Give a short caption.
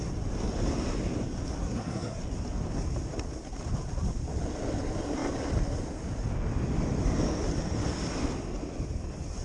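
Wind rushing over the microphone of a skier's body-mounted camera, with skis scraping across firm, tracked-up groomed snow.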